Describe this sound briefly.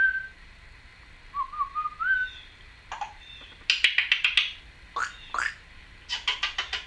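Timneh African grey parrot whistling and mimicking: a few short whistled notes.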